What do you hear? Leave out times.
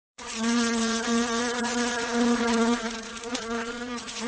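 Housefly buzzing in flight: a steady wingbeat hum with a slightly wavering pitch.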